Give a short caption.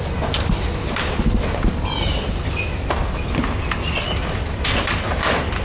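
Scattered clicks, knocks and shuffles of a wire-mesh aviary door being opened and a man stepping out with a hawk in hand.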